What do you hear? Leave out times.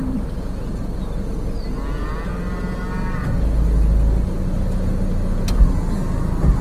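Cattle mooing in alarm.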